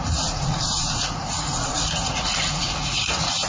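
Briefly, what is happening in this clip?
Origami colour paper being folded and creased by hand: faint, scattered crisp crackles and rustles as the paper is folded, pressed flat and unfolded again to mark crease lines.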